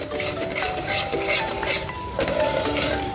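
A ladle stirring and scraping thick masala paste frying in an aluminium pot, about two scrapes a second against the pot, over a light sizzle. The masala is being fried until the oil separates.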